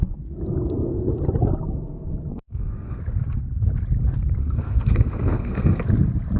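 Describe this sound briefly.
Muffled underwater sound from a camera held below the surface: irregular low rumbling and gurgling of moving water.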